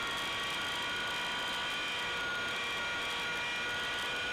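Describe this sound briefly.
Align T-Rex 600 CF radio-controlled helicopter in flight, heard through its on-board camera: a loud, steady mechanical whine with several high tones that drift slightly up and down in pitch.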